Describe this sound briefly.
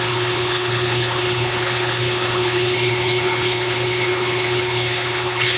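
Compressed-air spray gun spraying a coat of clear lacquer onto wood: a steady hiss of air and atomised finish over a steady low hum.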